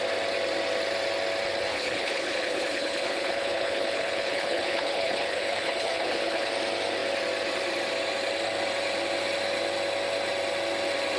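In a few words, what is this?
lathe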